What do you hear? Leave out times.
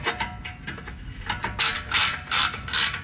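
Hand socket ratchet clicking as it is worked back and forth on an exhaust clamp bolt.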